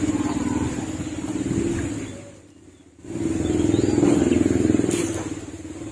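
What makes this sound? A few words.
fishing reel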